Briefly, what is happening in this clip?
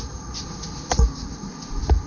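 A few dull thumps.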